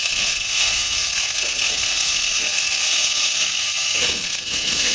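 Manual chain hoist being hauled hand over hand, its chain rattling and ratchet clicking in a steady, fast, high-pitched clatter. The footage is sped up, which raises the pitch and tempo.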